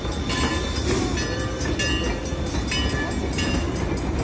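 A lit-up steam passenger train rumbling past over the rails at a grade crossing, while the crossing's warning bell rings over and over.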